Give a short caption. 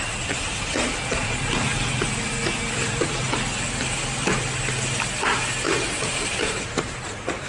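Hands patting and pressing bread dough flat on a plastic tray.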